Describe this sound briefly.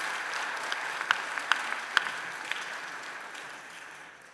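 Audience applauding.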